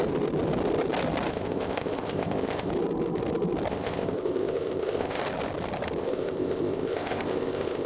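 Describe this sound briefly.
Wind rushing over the microphone of a camera mounted on a moving road bike, with tyre and road noise.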